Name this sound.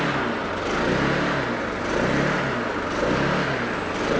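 lawnmower engine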